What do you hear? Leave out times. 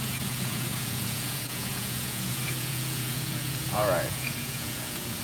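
A steady low mechanical hum, engine-like, over an even hiss.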